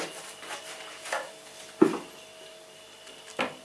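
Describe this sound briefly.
Dishes being handled on a table: irregular light clinks and knocks as a glass plate is moved and set down.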